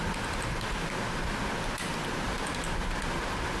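Computer keyboard typing: a few irregular, light keystrokes as a date is entered into a spreadsheet cell.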